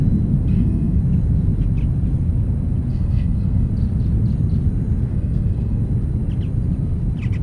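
Distant low rumble of a Boeing 747-400F's four Pratt & Whitney PW4000 engines as the climbing freighter recedes, slowly fading. Birds chirp briefly now and then over it.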